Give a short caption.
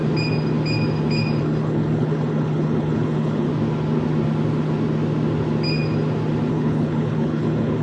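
Touchscreen of a Dixie Narco BevMax Media vending machine beeping at each press: four quick beeps as a PIN is keyed in.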